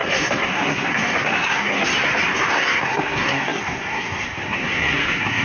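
Freight train's covered wagons rolling past close by, the wheels clattering over the rail joints in a steady, dense rumble that eases a little once the last wagon has gone by.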